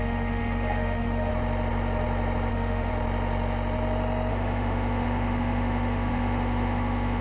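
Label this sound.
forklift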